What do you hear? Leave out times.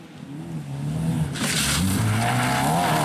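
Rally car's engine at high revs as it comes through a bend on a gravel stage and passes close by. The pitch falls and rises with lifts and gear changes as it nears.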